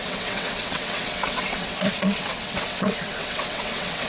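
Hands handling and opening a padded nylon tripod carry bag: light rustling with a few sharp clicks and knocks, a pair about two seconds in and a louder one about a second later.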